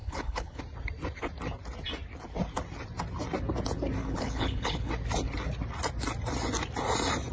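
Close-up mouth sounds of a man chewing a bite of green pepper: a quick run of wet smacks and crunchy clicks, with a louder, longer crunching noise about six and a half seconds in.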